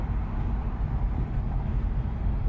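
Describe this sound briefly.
Road noise inside a car cruising at highway speed: a steady rumble of tyres and engine.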